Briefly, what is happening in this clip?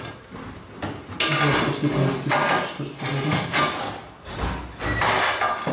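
Ceramic wall tiles clinking and scraping in irregular bursts as a tile sheet is handled and pressed against the wall.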